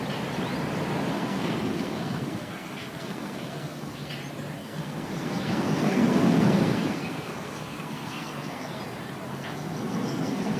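Birds chirping in short, scattered calls over a low rushing background wash that swells and fades, loudest about halfway through.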